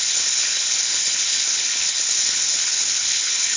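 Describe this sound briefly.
Vacula air-powered vacuum brake bleeder hissing steadily as it pulls old brake fluid out through the front caliper's bleeder screw.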